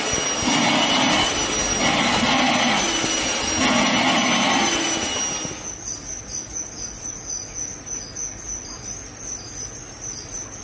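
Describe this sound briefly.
A vacuum cleaner running, its sound swelling and dipping as the hose nozzle is worked over a cat.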